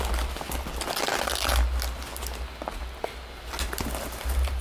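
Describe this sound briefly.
A popcorn bag being pulled open and crinkled.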